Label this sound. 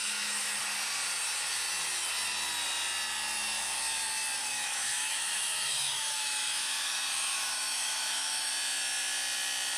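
circular saw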